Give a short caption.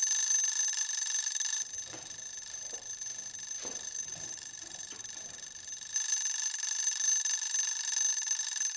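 Bomb-shaped wind-up kitchen timer going off, its bell ringing continuously at zero.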